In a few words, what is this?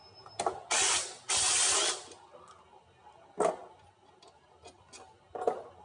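air ratchet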